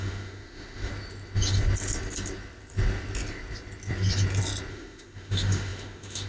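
Cats eating tuna scraps: small chewing and smacking clicks in short bursts about once a second, over a low steady hum.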